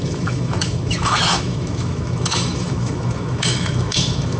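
Boiled crawfish being eaten: shells cracked and peeled by hand, with chewing. A few sharp snaps over a steady low hum.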